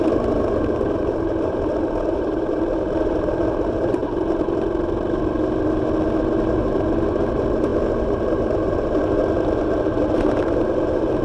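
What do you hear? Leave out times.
Motorcycle engine running steadily under way, with a few sharp clicks.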